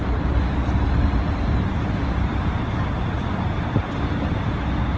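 Passenger ferry's engines running with a steady low rumble under a constant wash of noise, heard from the open deck as the boat moves slowly at the landing.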